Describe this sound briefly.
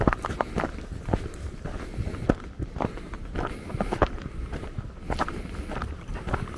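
Footsteps crunching on a stony dirt track at a steady walking pace.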